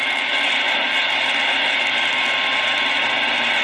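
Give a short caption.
Steady radio static hiss from the speaker of a 1946 Sonora AM tube radio, tuned between stations, with a faint low hum underneath.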